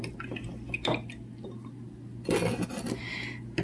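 Paintbrush being rinsed in a glass jar of water: the brush clinks against the glass about a second in and again near the end, with a brief swish in between.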